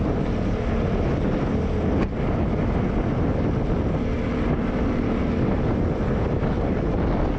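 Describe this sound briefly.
Vespa S125 scooter's single-cylinder engine running at a steady cruise, heavily mixed with wind buffeting on the handlebar-mounted camera's microphone.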